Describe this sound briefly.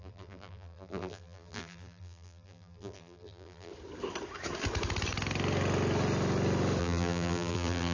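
A few clicks and knocks.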